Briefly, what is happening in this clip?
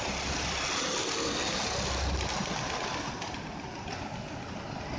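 Busy city street traffic: cars and motor scooters running past.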